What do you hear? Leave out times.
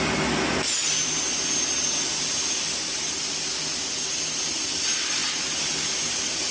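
Loud steady hiss of a CNC cutting torch's gas jet cutting steel plate, with a faint high whine, in several segments that stop and start abruptly.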